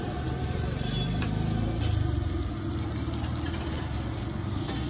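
A motor vehicle engine running close by, its pitch rising and falling in the first couple of seconds, over a steady low rumble.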